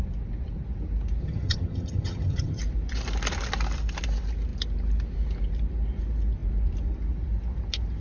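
Plastic snack bag crinkling as a hand reaches in for more hot fries, with crunchy chewing of the puffed snack, over a steady low hum.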